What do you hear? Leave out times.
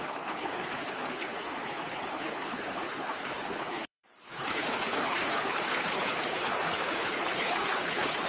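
Steady rush of river water flowing around waders and an elephant.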